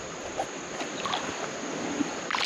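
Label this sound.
water splashing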